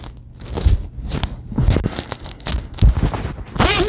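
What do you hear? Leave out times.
Heavy hoodie fabric rustling and scuffing close to the microphone, with soft handling knocks at irregular intervals.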